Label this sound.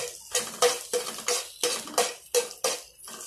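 stirring pan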